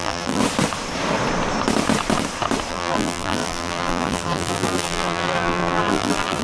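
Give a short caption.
Recorded battle sound of massed musket fire: many overlapping gunshots crackling irregularly and without a break, over a steady noisy background, at a fairly even level throughout.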